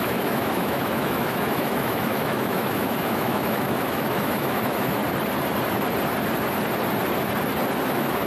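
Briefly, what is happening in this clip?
Small waterfall cascading over boulders into a rocky pool: a steady, even rush of water.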